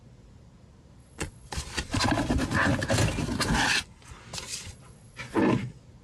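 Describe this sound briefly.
A hand rummaging through a wooden box of costume jewelry: metal pieces shifting, clinking and scraping against each other and the box.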